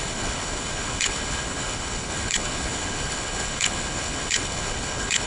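Computer mouse button clicked five times: short sharp single clicks roughly a second apart, over a faint steady hiss.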